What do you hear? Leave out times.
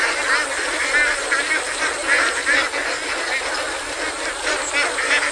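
A large flock of domestic ducks quacking continuously, many calls overlapping into a steady chatter.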